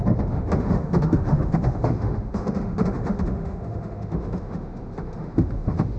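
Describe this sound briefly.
Film sound of a stalled highway: a steady low rumble with many scattered clicks and knocks.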